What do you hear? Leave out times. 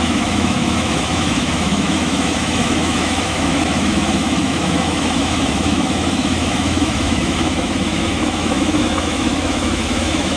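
Search-and-rescue helicopter running at a low hover close overhead: a loud, steady engine and rotor drone.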